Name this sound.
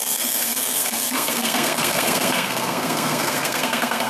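diesel engine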